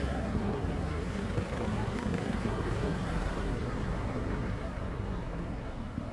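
Road traffic: a motor vehicle's engine and tyres running close by, rising at the start and easing off in the second half.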